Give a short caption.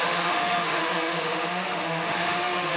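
Vehicle engine running at a steady speed.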